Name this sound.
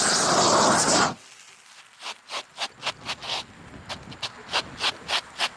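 footsteps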